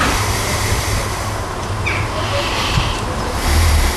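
Outdoor background noise: a steady low rumble with a faint rushing hiss that swells twice, a brief high falling chirp at the very start and a single soft knock about three seconds in.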